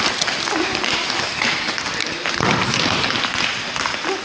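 Players running and kicking a football on a sports-hall floor: a busy patter of quick footsteps and taps, with one sharp ball kick, the loudest knock, about two and a half seconds in.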